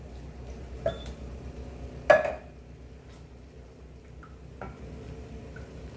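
Coconut milk poured from a can into a steel pot of tomato sauce, with one sharp knock on the pot about two and a half seconds in and a few lighter clinks, then a wooden spoon stirring the sauce.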